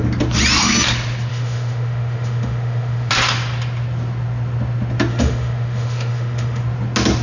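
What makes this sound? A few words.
drill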